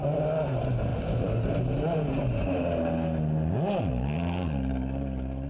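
Citroën DS3 WRC rally car's 1.6-litre turbocharged four-cylinder engine driving hard past on gravel. The engine note rises and falls with the throttle and gear changes, with a quick rise and fall in revs about four seconds in and the revs climbing again near the end.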